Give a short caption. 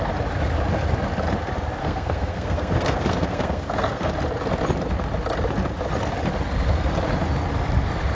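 Motorcycle engine running steadily while riding on a dirt track, mixed with dense road and wind noise. A few sharp knocks are heard along the way.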